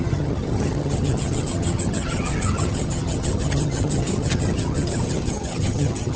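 Wind rumbling on the microphone, with a rapid, even, high-pitched ticking of about eight ticks a second from about half a second in until about halfway.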